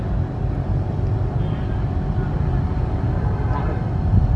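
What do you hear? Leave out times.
Steady low outdoor rumble, with faint distant voices.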